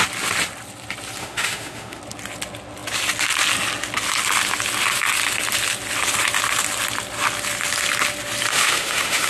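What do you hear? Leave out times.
Bubble wrap and a padded paper mailer crinkling and rustling as they are handled and pulled apart, in irregular bursts of scratchy noise with short crackles.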